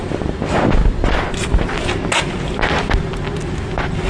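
Footsteps on a concrete floor: about six irregular sharp clicks and scuffs spread through a few seconds.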